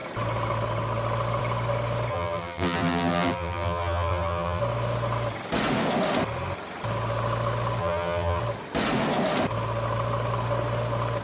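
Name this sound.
truck engine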